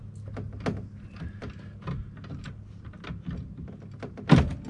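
Scattered light clicks and knocks of dredge parts (hose, jet and sluice fittings) being handled and fitted together, with one louder thunk about four and a half seconds in. A low steady hum runs underneath.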